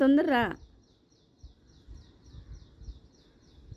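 A dog gives a short, loud 'talking' vocalization with a wavering, sliding pitch, under a second long, a greeting given on cue. After it a faint high chirping trill, about seven chirps a second, runs through the rest.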